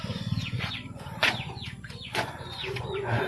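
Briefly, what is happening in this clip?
Birds chirping over and over in short falling calls, with a few sharp clacks of slipper lobster shells being handled on a plastic-mesh table.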